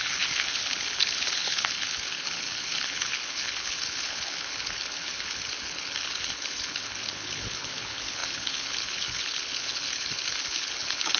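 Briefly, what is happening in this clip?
Marinated chicken pieces sizzling and frying in hot oil in a stainless steel pan.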